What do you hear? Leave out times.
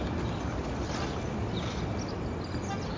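Outdoor city ambience: a steady background of distant traffic noise with small birds chirping now and then.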